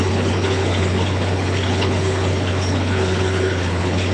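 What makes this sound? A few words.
bulldozer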